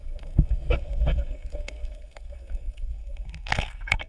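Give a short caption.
Muffled underwater water sound picked up by a submerged camera.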